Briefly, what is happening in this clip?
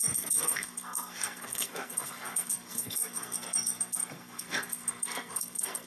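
Two wolfdogs play-fighting: breathy dog vocal noises mixed with quick, uneven bursts of scuffling clicks and rustles, over a steady low hum.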